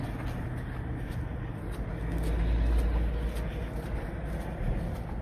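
Low vehicle rumble, like traffic passing, swelling about one and a half seconds in and easing off again.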